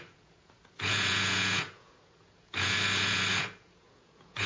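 Scalextric slot car's small electric motor and drive gears running in short bursts of about a second each, switched on and off about every two seconds, with a hum under a high whine.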